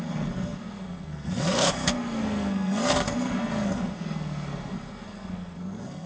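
Engine revving up and down several times, with two rushing whooshes in the middle, fading out near the end.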